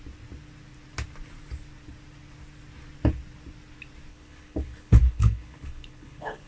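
Scattered clicks and knocks of a hand carving chisel working linden wood, the loudest two close together about five seconds in.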